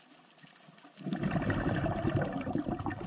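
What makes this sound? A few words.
scuba bubbles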